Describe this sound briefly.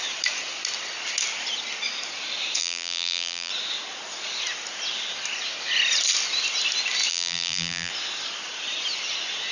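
Scattered sharp crackles and pops from raw cashew nuts roasting in their shells over a fire.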